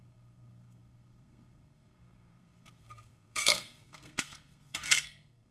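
Thin pressed aluminium sheets clinking and clattering as they are handled and laid down on a perforated steel fixture table: a few light clicks, then two louder clatters, one a little past halfway and one near the end, over a faint steady hum.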